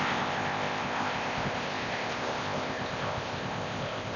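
Steady outdoor noise of wind rushing over the microphone, mixed with surf washing on a stony shore.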